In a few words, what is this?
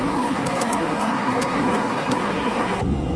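room tone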